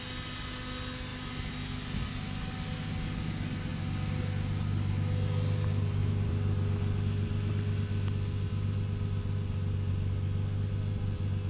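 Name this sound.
engine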